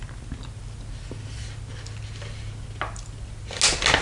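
Plastic food bag crinkling as it is handled and turned over, a run of sharp irregular crackles starting about three and a half seconds in, over a faint steady low hum.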